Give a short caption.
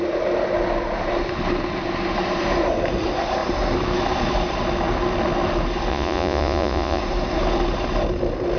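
Zipline trolley pulleys running fast along the steel cable with a steady hum, under a heavy rush of wind on the camera microphone.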